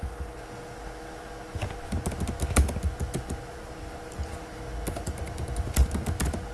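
Computer keyboard typing in two short runs of keystrokes, one about one and a half seconds in and another about four and a half seconds in.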